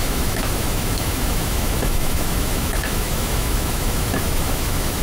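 A few faint computer mouse clicks, spaced irregularly about a second apart, over near silence.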